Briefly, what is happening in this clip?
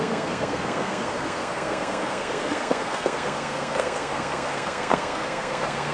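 Shallow river rushing over stones, a steady even wash of water.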